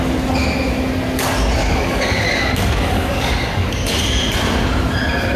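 Badminton play in a large hall: sharp racket-on-shuttlecock strikes and short sneaker squeaks on the court floor, over a steady low hum.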